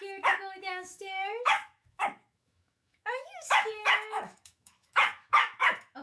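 Pomeranian puppy barking and yipping in a run of short high calls, with pitch-sliding whines in the middle and two sharp barks near the end. The puppy is barking from frustration at food on the stairs that he won't go down to reach.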